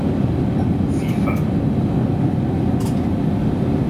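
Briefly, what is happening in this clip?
Berlin S-Bahn electric train running along the track, heard from the driver's cab: a steady rumble of wheels on rails with a faint steady tone and a few light clicks.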